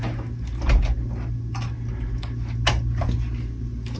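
Irregular light clicks and knocks, about half a dozen, from a phone camera being handled and repositioned, over a steady low hum in the room.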